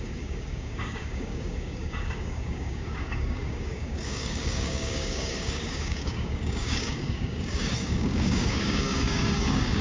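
JR 205 series electric commuter train rolling in, a steady low rumble from its wheels and motors that slowly grows louder. A short horn blast sounds near the end and is the loudest thing heard.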